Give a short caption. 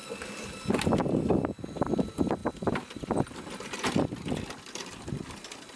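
Electric backyard riding train, a Thomas-style locomotive pulling open wagons, rolling slowly over steel track.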